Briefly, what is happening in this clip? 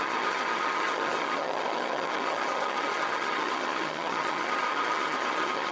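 Dama DMD0620 CNC drilling machine drilling through a stack of metal plates: a steady machining noise from the spindle and drill cutting, with a faint constant whine.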